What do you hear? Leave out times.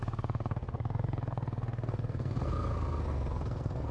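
Motorcycle engine running at low trail speed, heard from the rider's seat.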